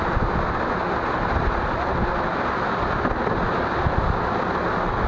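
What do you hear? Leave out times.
Steady rush of a pool waterfall, a curtain of water pouring off a wall and splashing into the pool close to the microphone.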